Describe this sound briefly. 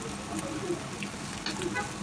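Metal tongs clicking and scraping against a tabletop barbecue grill pan as meat and prawns are turned, a few sharp clinks.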